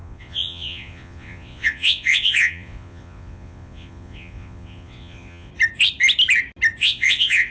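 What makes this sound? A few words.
bulbul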